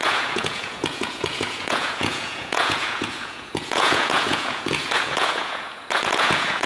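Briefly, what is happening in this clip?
Brothers Sky Wide 204-shot 500 g fireworks cake firing.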